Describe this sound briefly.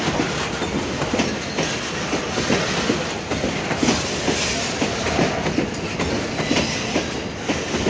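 Loaded coal hopper wagons rolling past, their steel wheels clicking and knocking over the rail joints in a steady clatter.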